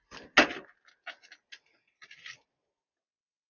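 Camping gear being handled: a sharp knock about three quarters of half a second in, then a few light clicks and clatters over the next two seconds.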